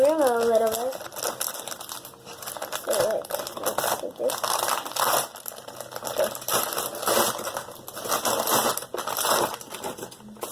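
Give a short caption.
Plastic packaging of a squishy toy crinkling and crackling in quick, irregular bursts as it is pulled open by hand.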